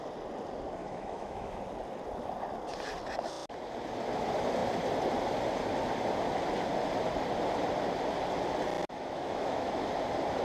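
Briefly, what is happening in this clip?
Shallow stream water running over rocks and gravel: a steady rushing that jumps up or down in loudness abruptly a few times.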